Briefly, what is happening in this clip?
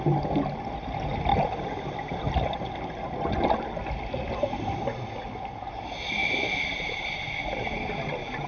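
A scuba diver's breathing heard underwater: steady muffled water noise.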